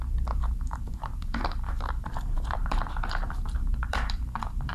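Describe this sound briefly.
Paint roller being worked through contact cement adhesive in a paint tray, giving scattered sticky clicks and crackles, over a low steady hum.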